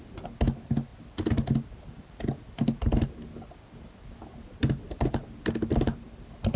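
Computer keyboard being typed on: irregular keystroke clicks, some single and some in quick runs of two to four, with short pauses between.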